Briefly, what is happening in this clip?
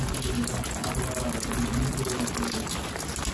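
Rain dripping and pattering on wet stone steps and paving: a soft steady hiss with many scattered sharp drips.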